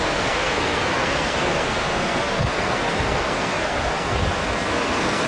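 Steady outdoor hiss of wind, with a few brief low bumps, the sharpest about halfway through; the hiss drops abruptly to a quieter level near the end.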